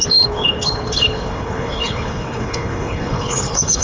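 Songbirds singing: quick runs of high, downward-sliding whistled notes near the start and again near the end, with scattered faint chirps in between.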